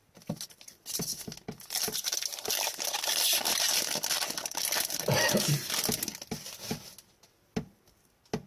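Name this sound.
foil wrapper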